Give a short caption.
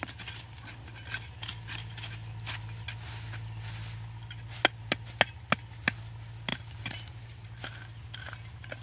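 Small plastic trowel scraping and digging into dry soil and grass.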